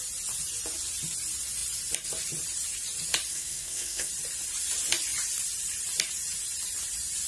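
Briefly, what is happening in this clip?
Kitchen knife cutting raw potatoes on a plastic cutting board, irregular sharp taps, over the steady sizzle of fish frying in oil in a wok.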